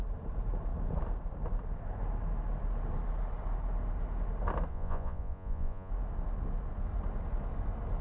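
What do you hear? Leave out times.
Mercedes-Benz Atego truck's diesel engine and road noise heard inside the cab while driving at a steady speed: a steady low rumble, with a few brief higher-pitched sounds scattered through it.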